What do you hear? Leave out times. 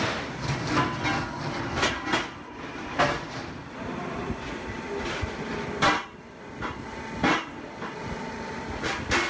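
Steady running of a highway guardrail production machine, with sharp metal clanks of steel W-beam guardrail panels being handled and stacked.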